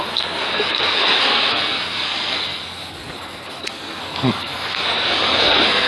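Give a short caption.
Waves washing on a beach, the surf swelling and easing, with a few sharp clicks and snips from scissors cutting a small fish.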